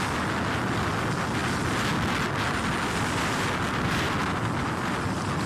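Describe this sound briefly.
Strong wind buffeting the microphone, with small waves washing against a rocky shore.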